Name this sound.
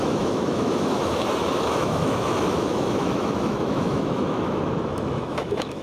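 wind noise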